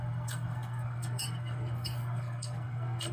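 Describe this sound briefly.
Close eating sounds: scattered short, sharp clicks and smacks from chewing and from utensils.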